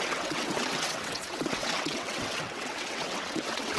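River current rushing past, a steady hiss of flowing water.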